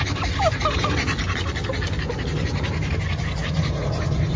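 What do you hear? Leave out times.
American Bully puppies panting.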